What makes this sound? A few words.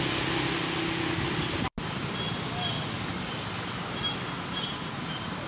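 engine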